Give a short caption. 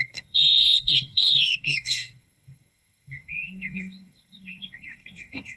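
Oriental magpie-robin singing: loud, varied whistled phrases of rising and falling notes, coming in bursts with short pauses between them.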